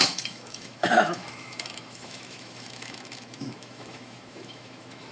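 Two short, loud breathy bursts from a person with a paper napkin held to her face, about a second apart, then only faint room tone.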